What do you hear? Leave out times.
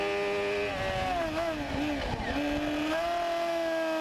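Sport motorcycle engine running hard with gear changes under braking.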